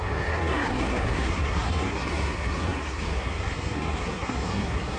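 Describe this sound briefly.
ICE high-speed electric train passing at speed.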